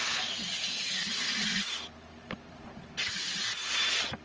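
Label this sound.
angle grinder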